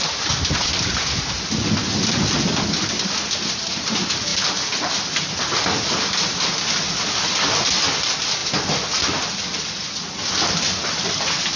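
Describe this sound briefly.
Heavy rain mixed with hail, a steady dense patter of drops and ice pellets striking the street and nearby surfaces.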